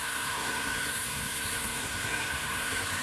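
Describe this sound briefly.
Compressed-air paint spray gun hissing steadily as paint is sprayed onto concrete rock work, with a steady machine hum underneath.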